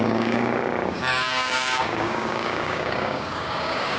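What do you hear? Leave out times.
Heavy show trucks (Scania R-series and Volvo FH tractor units) driving past one after another, their diesel engines rising and falling in pitch as they pull away.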